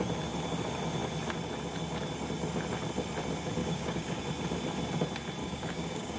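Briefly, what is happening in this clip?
Small electric mini blender with the motor head on top of the jar, running steadily with a constant high whine as it blends greens, berries and milk into a smoothie. A few plastic knocks come first as the motor head is seated.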